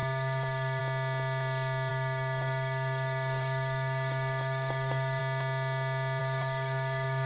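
Steady low electrical hum with a few faint scattered clicks: the background hum and noise of an old film soundtrack, with no other sound.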